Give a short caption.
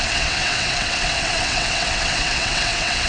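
Sportbike engine running at a steady cruise under a constant rush of wind on the microphone, with a steady engine whine and no gear changes or revving.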